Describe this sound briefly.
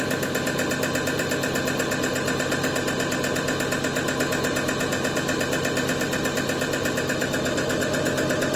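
Common rail injector test bench running: its drive motor turning the CP1 high-pressure pump while injector 0445116022 is fired, a steady mechanical hum with a fixed pitch.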